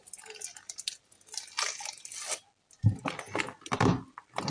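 A large batch of clear-glue slime, still slightly sticky, being squeezed and pulled by hand in a plastic tub. It gives wet, sticky squelches and tearing crackles, faint at first and louder and sharper from about three seconds in.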